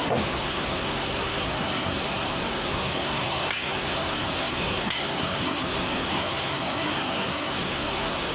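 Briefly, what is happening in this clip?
Steady rushing of a stream.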